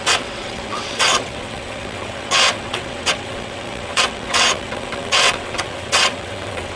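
Amiga 3.5-inch floppy drive loading a Workbench 1.3 boot disk: irregular short clicks and chatters of the read head stepping across the tracks, about eight in all, over a steady low hum.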